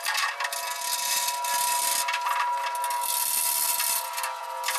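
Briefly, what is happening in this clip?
Metal parts and hand tools being handled while fitting heater channels to a VW Beetle chassis.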